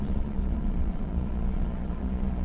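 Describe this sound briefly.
Car driving at a steady speed, heard from inside the cabin: a steady low engine and road hum.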